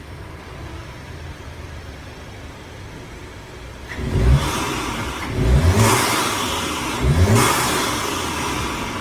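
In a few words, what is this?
car engine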